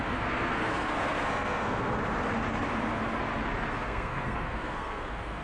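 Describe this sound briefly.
A vehicle passing by.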